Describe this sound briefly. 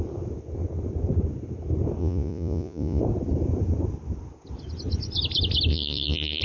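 Wind buffeting the microphone with an uneven low rumble.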